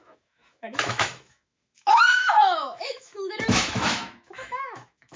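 Young women's voices: a loud, high exclamation with a bending pitch about two seconds in, then a loud breathy burst and a short laugh-like sound near the end.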